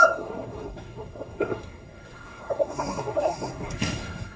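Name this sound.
chicken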